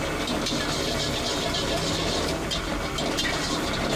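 Metal spatula clinking and scraping against a steel frying pan as food is stir-fried on a gas stove, in short irregular clicks over a steady frying hiss.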